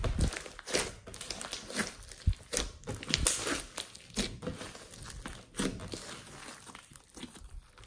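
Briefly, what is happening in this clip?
Hands kneading and squeezing a large mass of sticky mixed slime: irregular bouts of wet squelches and quick clicks and pops, with a few short pauses between bouts.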